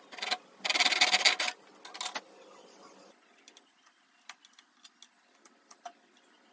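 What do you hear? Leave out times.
Hand woodworking on teak.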